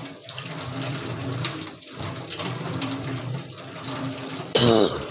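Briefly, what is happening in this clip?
Tap water running into a steel sink and through a small plastic strainer full of soaked pulse grains as they are rinsed and rubbed by hand. The flow splashes unevenly with brief dips.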